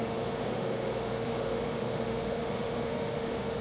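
Aquarium water pumps and air aerators running, a steady hum with an even hiss of water circulation and bubbling.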